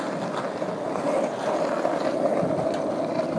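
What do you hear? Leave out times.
Skateboard wheels rolling steadily over rough pavement, with a few sharp clicks along the way.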